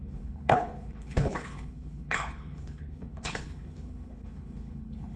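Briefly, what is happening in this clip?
Barware knocking and clinking on a countertop.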